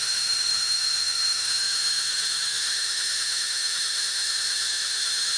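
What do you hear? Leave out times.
Power drill turning a hole saw through a boat's fiberglass deck.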